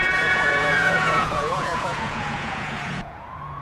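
Police siren wailing: one slow downward sweep in pitch, then rising again after about three seconds as the sound fades.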